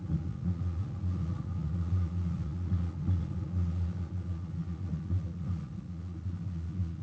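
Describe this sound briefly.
Ridable miniature-railway locomotive running steadily as it hauls a train of passenger cars along the track, giving a low, even drone with a faint higher whine over it.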